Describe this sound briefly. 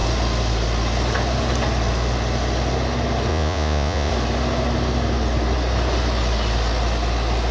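Hitachi crawler excavator's diesel engine running at a steady speed while the machine works its arm.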